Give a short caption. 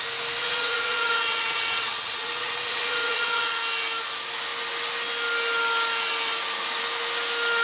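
Hand-held electric rotary carving tool running steadily with a high whine while its bit grinds into wood.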